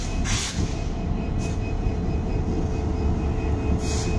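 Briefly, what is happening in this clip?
Diesel-electric locomotive running light along the track, its engine's low rumble growing louder as it draws near and throbbing rapidly in the later part.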